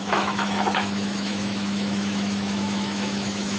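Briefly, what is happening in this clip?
Marinated chicken pieces sizzling in oil in a frying pan over a low gas flame, with scattered light knocks.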